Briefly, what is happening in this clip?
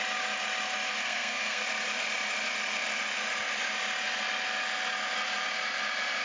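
Harbor Freight 7x12 mini lathe running steadily, its motor and gear-driven spindle giving a continuous mechanical whine.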